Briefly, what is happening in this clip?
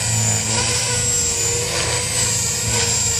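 JR Forza 450 radio-controlled helicopter flying: a steady high-pitched whine over a lower rotor drone, the pitch wavering a little and the level swelling slightly as it manoeuvres.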